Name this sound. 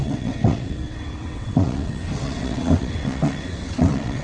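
marching footsteps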